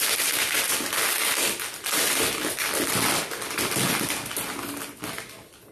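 Packaging crinkling and rustling in a quick, irregular run of crackles as it is handled and opened, fading out near the end.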